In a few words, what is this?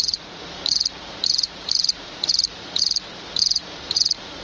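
insect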